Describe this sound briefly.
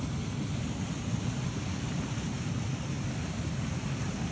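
Wind blowing across the microphone: a steady low rush of noise.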